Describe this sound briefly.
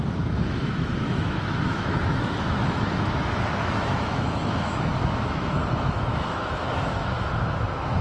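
A long diesel-hauled freight train of container wagons passing at speed: a steady rumble of locomotive engines and rolling wagons with wheels clattering over rail joints.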